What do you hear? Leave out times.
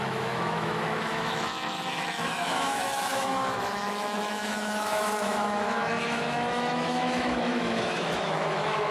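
Mini stock race cars' engines running hard in a race, several at once, their pitches gliding up and down as the cars accelerate and back off around the oval.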